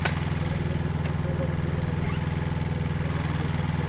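Dando Terrier crawler drilling rig's engine running steadily at idle, with one sharp click about a quarter of a second in and a fainter one about a second later.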